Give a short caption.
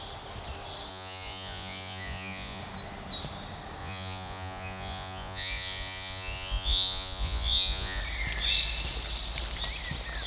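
Several songbirds singing in woodland, many short chirping phrases overlapping.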